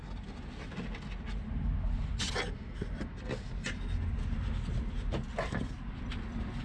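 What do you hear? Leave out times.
Sheet-metal fuel pump access cover of a Honda Civic being set back over the pump and screwed down to the floor pan: scattered metallic clicks, taps and scrapes from the cover and its screws.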